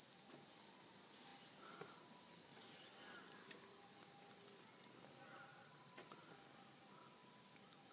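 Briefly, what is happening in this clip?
Steady, high-pitched chorus of insects that runs on without a break.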